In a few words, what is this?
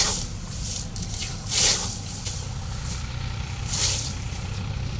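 scythe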